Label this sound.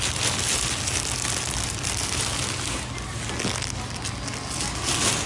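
plastic bag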